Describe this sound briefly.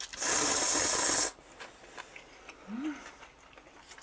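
Eating instant ramen noodles close to the microphone.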